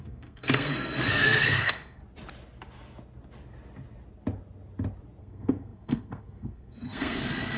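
Cordless drill-driver running in two bursts of about a second each, backing out the center console's screws, with light clicks and knocks in between.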